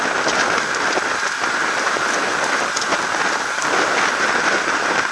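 Steady rushing hiss of wind over the microphone with road-bike tyres rolling on tarmac, riding at speed in a bunch of racing cyclists.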